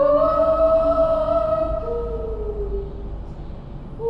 loading... - 2 students singing in a hall
מחוז ירושלים, ישראל, 30 April 2018, 12:40